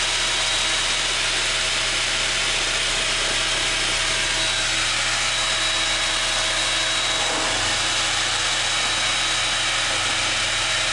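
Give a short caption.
Wood router on a homemade floating-router lathe copier running at speed and cutting a rough, wet green spruce 4x4 as it turns: a steady high whine over cutting noise.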